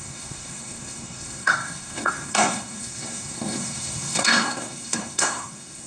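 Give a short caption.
Slotted metal spatula scraping and tapping a metal kadhai while stirring green chilli, coriander and garlic paste with urad dal frying in oil, over a steady sizzle. The strokes come as irregular sharp clicks and scrapes.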